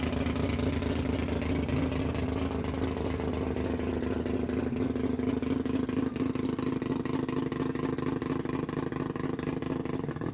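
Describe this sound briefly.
Chevrolet Corvette's V8 idling steadily at the drag-strip starting line while staging.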